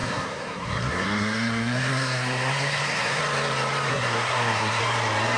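Modified off-road 4x4's engine revving hard under load on a steep muddy climb. About half a second in, the revs fall away sharply, then climb back and hold high and steady.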